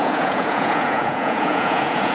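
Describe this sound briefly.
Atlantic surf breaking and washing up the beach: a continuous rush of water that swells and eases as each wave breaks and runs out over the sand.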